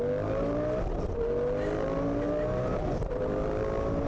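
Twin-turbo Lamborghini Gallardo V10 under hard acceleration, heard from inside the cabin: the engine note climbs steadily in pitch, with two upshifts, about a second in and a little past three seconds in, each dropping the pitch before it climbs again.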